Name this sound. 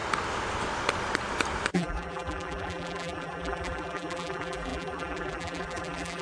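rain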